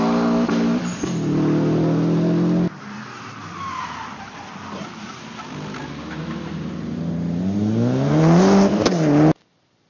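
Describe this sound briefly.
Rally cars driven hard on a tarmac circuit: engines revving up through the gears in repeated rising climbs, with tyres squealing, in several short clips cut together.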